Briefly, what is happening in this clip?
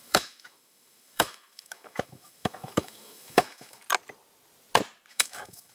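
Pack axe chopping into wood.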